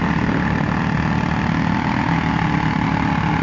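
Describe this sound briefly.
Yamaha Raptor 350 quad's single-cylinder four-stroke engine running at fairly steady revs as the quad ploughs along a shallow stream, its wheels churning and splashing through the water.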